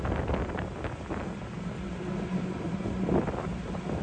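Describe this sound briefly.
Wind buffeting the microphone aboard a moving boat, over the steady low drone of the boat's engine.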